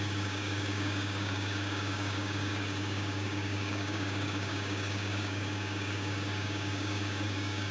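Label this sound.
lathe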